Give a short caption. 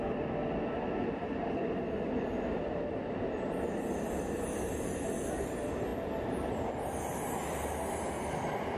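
A Yokohama Municipal Subway 3000N-series train runs into an underground station and brakes to a stop alongside the platform.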